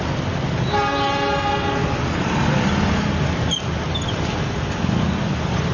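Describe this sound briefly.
Diesel locomotive moving slowly on shunting duty, its engine running steadily.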